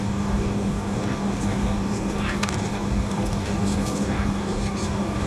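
Steady cabin noise inside an Embraer E-170 regional jet: engine and airflow rumble with a constant low hum, heard from a window seat. Faint conversation from nearby passengers runs underneath.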